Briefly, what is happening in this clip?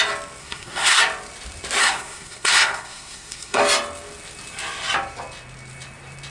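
Metal spatula scraping across a hot flat-top griddle in a series of short, irregular strokes over a steady sizzle, scraping up the minced garlic and seasonings stuck to the cooking surface.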